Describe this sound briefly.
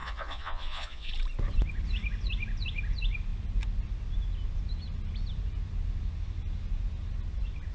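Knocks and handling sounds on a plastic kayak.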